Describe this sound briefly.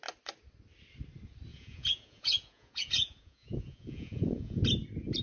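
Javan myna calling: a rapid stream of sharp clicks, harsh rasping chatter and short high whistled notes, with brief pauses between phrases.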